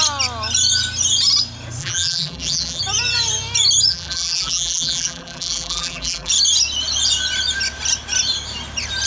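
Rainbow lorikeets chattering, with rapid, shrill chirps and squawks throughout, over a steady low hum.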